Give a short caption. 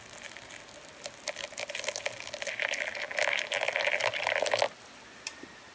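Near-boiling water poured in a slow, steady stream from a kettle into a gaiwan onto a loose tea ball.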